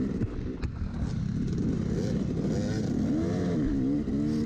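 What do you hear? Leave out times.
Dirt bike engine heard from on board while the bike is ridden hard, its pitch climbing and dropping over and over with throttle and gear changes. Steady wind and rumble noise lies under the engine.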